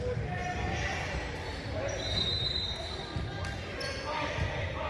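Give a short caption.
Basketball bouncing on a hardwood gym floor with repeated thuds, under the chatter of players and spectators in a large, echoing hall.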